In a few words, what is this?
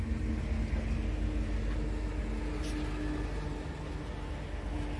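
freight train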